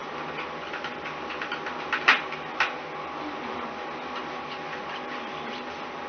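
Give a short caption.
Screwdriver driving screws into a convector heater's plastic back cover: faint irregular ticks.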